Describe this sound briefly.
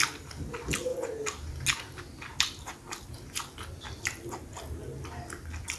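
A person chewing a mouthful of rice and tofu, with many small wet clicks and smacks of the mouth.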